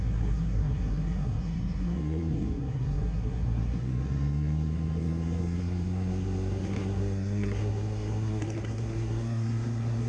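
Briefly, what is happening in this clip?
Kawasaki inline-four sportbike engine heard from the rider's seat at low road speed, the revs rising slowly and dropping back.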